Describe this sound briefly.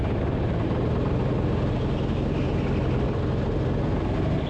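Go-kart engine running hard on track, heard from the kart itself, its pitch changing repeatedly as the throttle is opened and lifted through the corners, with wind rushing over the microphone.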